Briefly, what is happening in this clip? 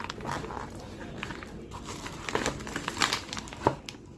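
Bubble-wrap and cardboard packaging crinkling and rustling as a battery pack is unwrapped by hand, with some tearing sounds.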